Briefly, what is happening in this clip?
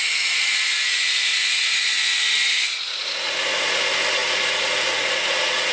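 Electric grinders working steel. A belt grinder's motor runs steadily.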